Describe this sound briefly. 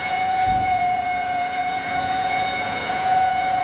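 Amada H-1080 automatic band saw running.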